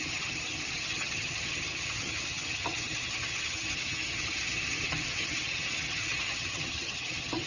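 Shredded cabbage, peas, onion and green chillies sizzling in hot oil in a frying pan as they are stir-fried with a wooden spatula: a steady frying hiss with a few faint taps of the spatula.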